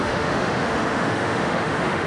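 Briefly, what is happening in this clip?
Surf washing onto a flat sandy beach, a steady, even rush of noise, with wind on the microphone.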